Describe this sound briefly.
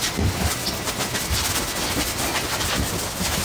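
Hands shaping spelt baguette dough on a floured wooden table: quiet rubbing and rolling with a few scattered soft taps and knocks.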